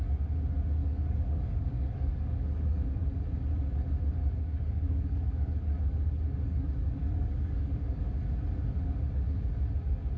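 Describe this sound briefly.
Steady low rumble and hum in the cab of a Class 186 TRAXX electric locomotive under way.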